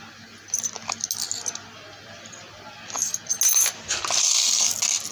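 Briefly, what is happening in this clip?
Small gold-tone metal charms and coin pendants clinking together as a hand handles and stirs them in an organiser box.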